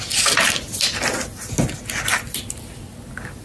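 A sheet of vellum rustling and crinkling as a flap is folded up and creased flat by hand, in a series of short scrapes that die down near the end.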